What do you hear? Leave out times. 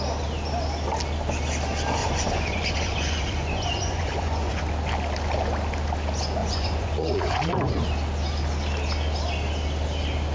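Outdoor lake sound from a kayak.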